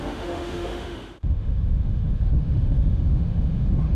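Low, steady rumble of car road noise, starting abruptly about one and a half seconds in. Before it comes a faint steady hum with soft background voices.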